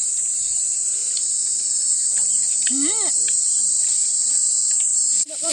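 Steady, high-pitched chorus of insects in the surrounding vegetation. A child's voice is heard briefly about halfway through, and children talk again near the end.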